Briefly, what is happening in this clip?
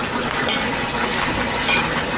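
Food sizzling on a flat-top steel griddle, a steady hiss, with scattered sharp metal clicks as tongs and a spatula strike the griddle plate.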